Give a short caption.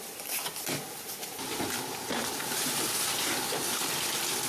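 Monopoly Deal playing cards being laid and tapped down on a wooden table, a few light clicks and slaps.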